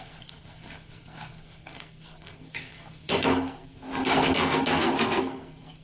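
Frying pan of chilli gobi being tossed and shaken on a gas stove, the fried cauliflower and vegetables moving in the pan. A few faint light clicks at first, then a sudden loud burst of pan noise about three seconds in that lasts about two seconds.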